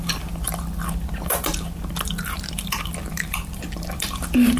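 Close-miked ASMR eating: a person chewing food, with several sharp wet mouth clicks and a louder one near the end.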